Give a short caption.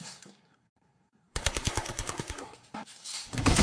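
Rapid automatic gunfire in two bursts.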